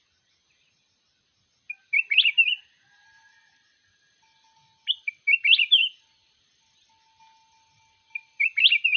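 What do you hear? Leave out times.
Red-whiskered bulbul singing short, bright phrases of quick warbled notes.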